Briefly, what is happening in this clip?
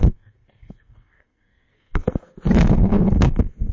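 Clear plastic hamster exercise ball handled and rubbed against a pair of headphones used as a microphone, heard as loud, distorted rumbling and scraping.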